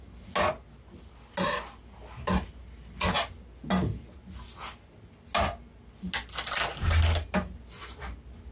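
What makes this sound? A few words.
frying pan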